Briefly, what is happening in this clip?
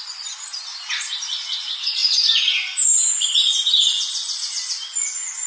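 Several small birds singing.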